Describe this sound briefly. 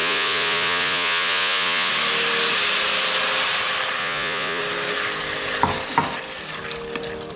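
Sliced mushrooms sizzling in a stainless steel pan as a wooden spatula stirs them.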